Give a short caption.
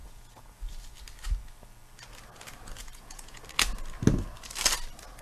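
Foil trading-card pack crinkling and being torn open by hand.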